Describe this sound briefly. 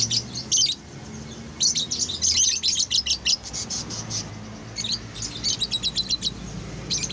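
Caged lovebirds chattering in bursts of rapid, shrill chirps.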